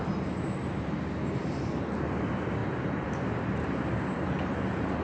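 Steady hum of distant city traffic, with no single sound standing out.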